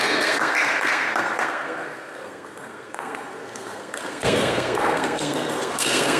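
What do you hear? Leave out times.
Celluloid-plastic table tennis ball being struck back and forth in rallies: rapid sharp clicks off the rubber-covered bats and the table top, echoing in the hall.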